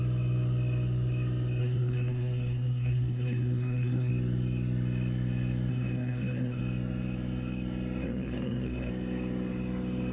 Main St, Geneseo, KS, USA - Geneseo Manhunt
A fixed wing Cessna circles above the fields on the south side of Geneseo. Radio chatter from a state highway patrol car in the background, barely audible over the crickets and cicadas. Stereo mics (Audiotalaia-Primo ECM 172), recorded via Olympus LS-10.